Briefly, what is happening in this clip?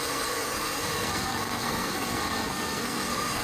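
Milling machine running with a 12 mm end mill cutting the edge of a metal flange held on a rotary table: a steady machining whine with a constant hiss.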